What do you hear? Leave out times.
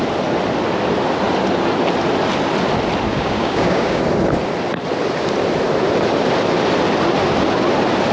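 Sea surf washing against shore rocks, a steady rushing noise.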